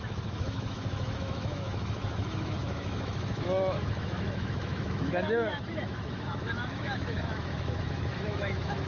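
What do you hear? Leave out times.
A wooden passenger boat's engine running steadily under way, a continuous low drone, with men's voices over it at times.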